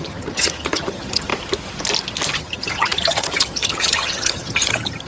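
Shallow muddy water in a drained ditch trickling and splashing, with many short, irregular splashes and drips as hands search through it for fish.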